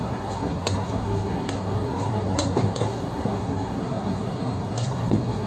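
A few faint, scattered clicks of a pen-spinning mod pen knocking against the fingers as it is spun and caught, over a steady low room hiss.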